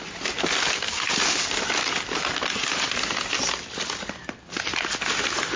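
Rummaging through a handbag: irregular rustling and crinkling with small clicks and clatters as tangled cords and papers are pulled out and handled.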